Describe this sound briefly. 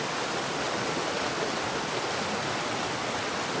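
Water falling at a rapid rate underground, a steady, even rushing that never lets up.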